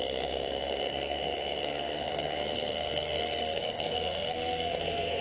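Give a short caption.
The 50cc two-stroke engine of a 1971 Tunturi Maxi moped running under way.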